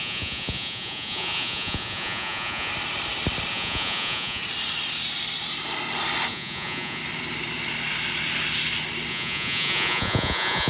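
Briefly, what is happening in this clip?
Sandblaster nozzle blasting abrasive onto steel girders: a loud, steady hiss of high-pressure air and grit.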